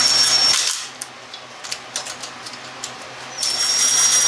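Cordless driver with a socket extension lightly snugging down cylinder head bolts on a Kohler engine: a steady high whine that stops about a second in, a few faint clicks of socket and bolt, then the whine starts again near the end.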